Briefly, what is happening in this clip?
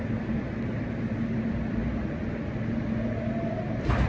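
R160 subway train braking into a station and coming to a stop, heard from inside the car.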